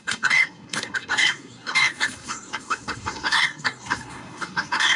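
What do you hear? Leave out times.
Chickens clucking.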